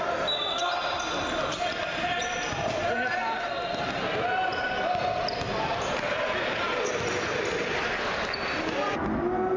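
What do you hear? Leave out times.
Live sound of a basketball game in a gym: the ball dribbling on the court, short high sneaker squeaks, and indistinct players' shouts, all echoing in the hall.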